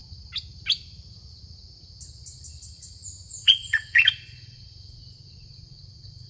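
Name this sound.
songbird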